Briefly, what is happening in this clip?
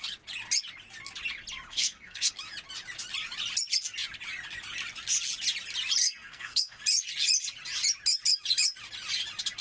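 A flock of small birds chirping and chattering continuously, many calls overlapping.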